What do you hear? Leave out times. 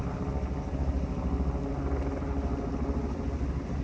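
An engine running steadily, a constant low rumble with a held hum.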